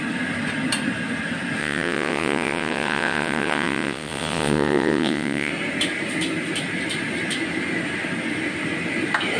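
High-pressure gas wok burner running with a steady loud roar, with water from the wok station's faucet running alongside. A quick run of sharp metal clinks comes about two-thirds of the way through.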